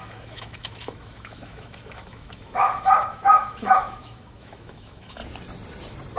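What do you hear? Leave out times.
A dog barking in quick runs of two to four short barks, four runs with pauses between them.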